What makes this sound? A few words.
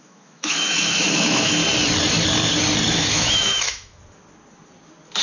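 cordless drill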